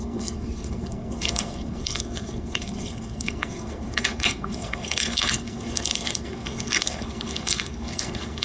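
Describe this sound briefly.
Hands crushing and crumbling crunchy dyed blocks of powdery chalk-like material, giving scattered sharp crunches and crackles.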